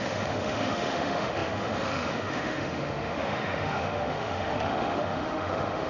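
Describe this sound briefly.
Racetrack ambience: small race-car engines running on the track, mixed with people's voices around the fence and stands.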